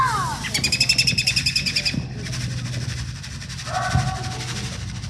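Wild birds singing: a short slurred whistle that rises and falls, then a loud, rapid, high trill of evenly repeated notes lasting just over a second, and a short flat note near the end.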